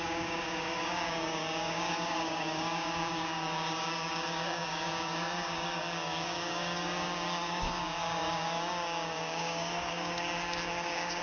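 Flip FPV Pro quadcopter's electric motors and propellers hovering close by: a steady buzzing whine whose pitch wavers slightly as the flight controller trims the motor speeds. A brief knock sounds about seven and a half seconds in.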